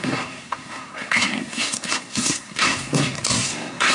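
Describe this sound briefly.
A large spoon scraping and knocking against a metal mixing bowl while tossing a mushroom salad.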